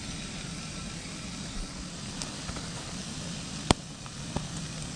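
Steady hiss of a camp stove burner with sausages sizzling in a frying pan, a few small ticks, and one sharp tap about four seconds in.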